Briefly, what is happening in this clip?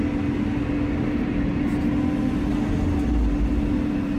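Cat 320 hydraulic excavator running steadily as it works its boom and bucket, heard from inside the operator's cab: an even engine drone with a strong steady hum and a few faint clicks.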